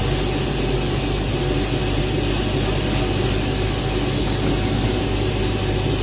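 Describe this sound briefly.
Sandblasting cabinet gun blasting aluminium oxide grit onto a metal tube.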